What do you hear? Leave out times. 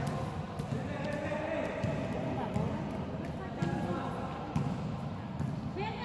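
A basketball bouncing on an indoor court during a game, mixed with players' and onlookers' shouting and talk.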